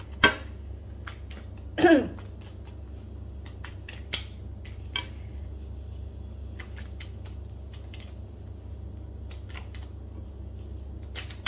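Tarot cards being handled and laid out on a table: scattered sharp clicks and taps, with a longer rustle about two seconds in.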